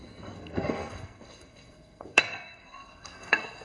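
Two sharp metallic clinks about a second apart, the first the louder: a kitchen knife knocking against the metal base of a cake tin.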